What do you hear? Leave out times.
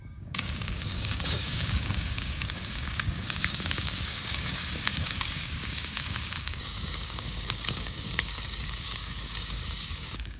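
Food frying in a cast iron skillet over a campfire.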